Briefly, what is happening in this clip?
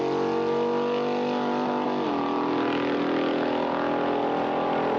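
Drag-racing cars accelerating hard down the strip at full throttle, the engine pitch climbing and dropping again and again with gear changes, with a few abrupt jumps from one run to the next.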